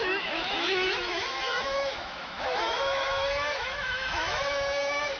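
Several racing engines running hard together, their high-pitched notes rising, falling and holding steady in turn as they accelerate and lift.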